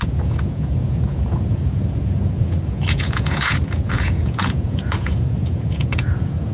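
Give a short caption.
A domestic cat eating dry kibble: irregular crisp crunches and clicks as it bites and chews the pellets, over a low steady rumble.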